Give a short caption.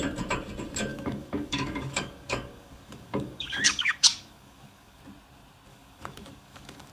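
Budgerigars chattering and warbling.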